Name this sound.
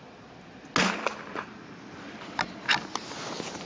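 rifle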